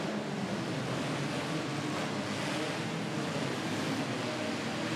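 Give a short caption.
Several demolition-derby compact cars' engines running and revving together in a loud, continuous din, with many engine notes rising and falling over one another.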